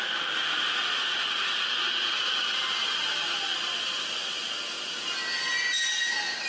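A Joban Line train running past with a steady rushing noise of wheels on rail. Near the end there is a brief, louder high-pitched squeal, and then the sound drops away.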